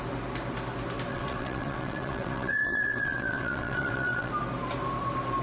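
A person whistling a few slow, held notes that step down in pitch, starting about two and a half seconds in, over a steady low fan hum.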